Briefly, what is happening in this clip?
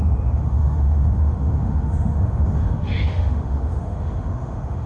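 Woodland ambience.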